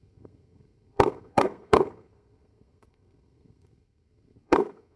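Handgun shots, each with a short echo: a quick string of three about a third of a second apart, then after a pause of nearly three seconds two more in quick succession.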